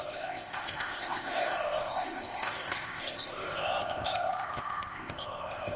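Basketball being dribbled on a hardwood court during live play, with the crowd's voices murmuring steadily underneath.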